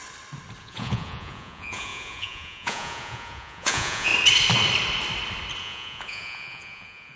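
Badminton doubles rally: sharp cracks of rackets striking the shuttlecock about once a second, with shoes squeaking on the court floor and footfalls, echoing in a sports hall.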